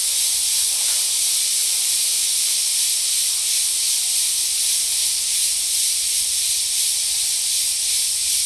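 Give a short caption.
A steady, high-pitched chorus of cicadas buzzing in the trees, unbroken throughout, with a low rumble underneath.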